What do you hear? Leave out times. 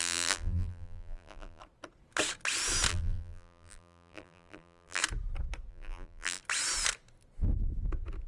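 Cordless drill backing screws out of a wet/dry vacuum's motor head and base seal, in about ten short runs with pauses between. The motor whines briefly at each run, and low knocks come from handling between runs.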